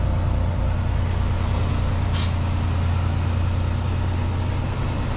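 Semi-truck diesel engine running steadily, with a short hiss of air from the air brakes about two seconds in.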